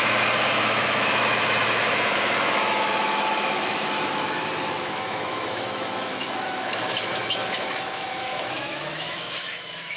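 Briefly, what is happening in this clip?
White 4-225 Field Boss tractor's Caterpillar 3208 V8 diesel running steadily under load while pulling an 11-shank John Deere 714 mulch tiller through corn stubble, mixed with noise from the tiller's discs and shanks working the ground.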